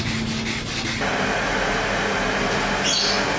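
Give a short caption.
Abrasive paper rubbed by hand back and forth along a steel knife blade, a rapid dry scratching, over a steady low hum.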